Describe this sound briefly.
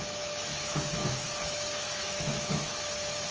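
A powerful vacuum pulling air through sheet-metal ductwork, with a steady rush and a constant whine. Irregular light knocks sound against the duct walls throughout.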